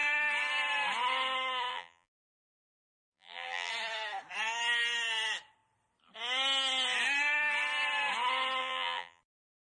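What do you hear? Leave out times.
Goat bleating in bouts. A pair of short bleats alternates with a longer run of four or five quavering bleats.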